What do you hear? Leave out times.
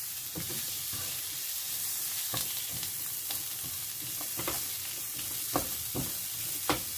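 Asparagus and chopped garlic sautéing in butter in a frying pan: a steady sizzling hiss, with scattered clicks and knocks of the stirring utensil against the pan.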